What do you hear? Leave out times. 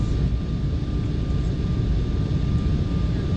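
Cabin noise inside an Embraer 190 airliner on approach: a steady, loud rumble of its GE CF34 turbofan engines and the air rushing past the fuselage, with a thin, steady high tone running through it.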